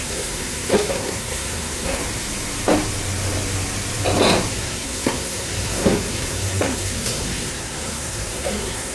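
Gujiyas deep-frying in hot oil in a kadhai: a steady sizzle of bubbling oil, broken by a few short clicks and pops.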